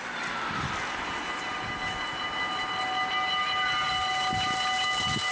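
Warning bells of an automatic half-barrier railway level crossing ringing steadily as the crossing activates, signalling that a train is approaching. Low rumbling gusts sound now and then underneath.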